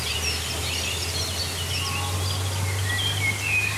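Outdoor garden ambience: several small birds chirping and warbling in quick, overlapping short notes over a steady low rumble.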